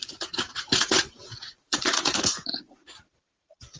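Typing on a computer keyboard: two quick flurries of keystrokes, the second starting about two seconds in.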